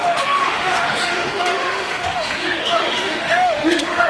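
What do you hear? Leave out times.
Basketball being dribbled on a hardwood court during live play, mixed with voices and steady crowd noise.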